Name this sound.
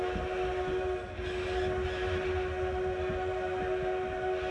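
steam whistle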